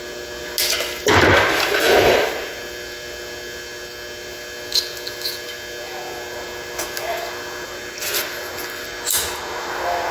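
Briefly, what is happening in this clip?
Hands working the wires of an automotive engine wiring harness: rustling of the wires and loom.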